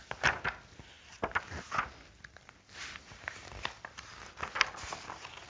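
Pages of a paperback picture book being handled and turned: an irregular string of soft paper rustles and small taps.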